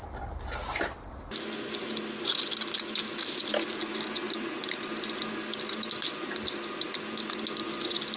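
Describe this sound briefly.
Thin clear plastic bag crinkling and rustling as a small plastic figure piece is unwrapped from it, with scattered sharper clicks and taps.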